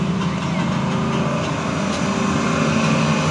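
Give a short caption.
Hitachi hydraulic excavator's diesel engine running steadily under load as the machine digs and swings its bucket.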